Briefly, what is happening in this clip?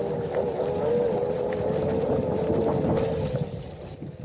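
Onewheel's electric hub motor whining at a steady, slightly wavering pitch over the rumble of its tyre on a rough trail.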